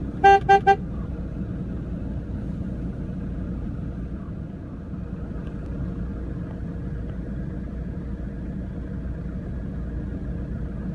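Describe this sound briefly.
A car running, heard from inside the cabin as a steady low rumble.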